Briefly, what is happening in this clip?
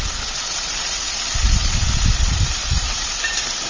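Vegetables sizzling in hot oil in a pan, a steady fine hiss, with a few low dull bumps as the pan's contents are handled.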